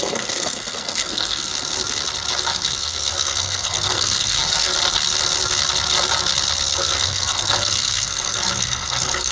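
Bicycle rear freehub ratchet ticking fast and evenly as the bike rolls along without the pedals turning, over a faint low hum.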